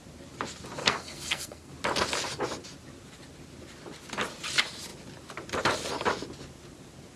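Sheets of drawing paper rustling and flapping as they are handled and swapped, in several short, faint rustles.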